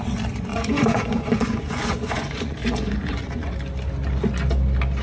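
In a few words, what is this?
water splash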